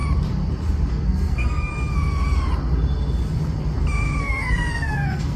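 A kitten meowing three times in high, thin cries, the last one the longest and falling in pitch, over a steady low rumble.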